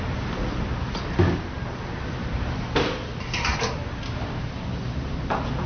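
Scattered sharp knocks and clacks of plastic fruit trays and utensils being handled on a steel counter, over a steady background hum.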